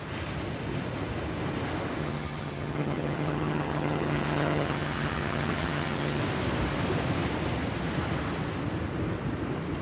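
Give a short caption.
Surf washing onto a beach in slow swells.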